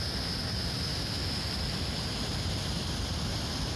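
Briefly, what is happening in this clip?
Sooke River rapids and small falls rushing through a rocky canyon: a steady, unbroken roar of whitewater.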